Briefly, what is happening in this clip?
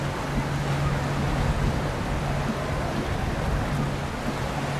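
Boat under way: a steady rush of wind and water with low rumble, over a steady low engine hum.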